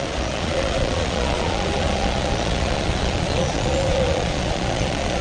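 Steady rushing of a waterfall, with faint wavering voices or calls in the background.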